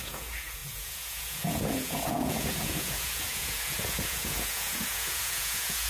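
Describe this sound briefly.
Vinegar poured onto baking soda in a bathtub drain, the mixture fizzing with a steady hiss.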